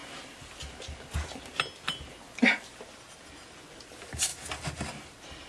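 Drinking glass cutting biscuit dough on a wooden cutting board: a few soft, scattered knocks and taps, with a brief squeak about two and a half seconds in.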